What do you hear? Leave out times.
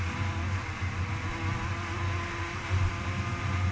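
Off-road dirt bike engine running hard at speed, heard from on board the bike, over a constant rush of noise.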